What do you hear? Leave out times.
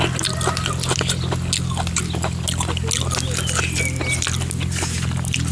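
Close-miked eating sounds: chewing and mouth clicks from a mouthful of raw diced beef with fresh herbs, irregular and sharp. A few brief voice sounds early on, over a low steady hum.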